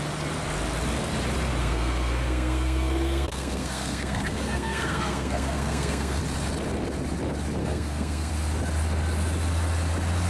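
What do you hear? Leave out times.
Diesel engines of loaded heavy trucks pulling trailers, accelerating as they pull away; the engine note climbs steadily in pitch. The first is a Mitsubishi Fuso.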